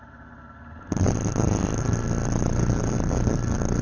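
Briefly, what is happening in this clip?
Motorcycle engine idling at a stop.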